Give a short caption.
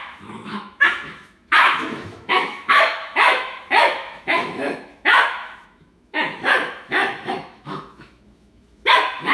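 Puppy growling and barking.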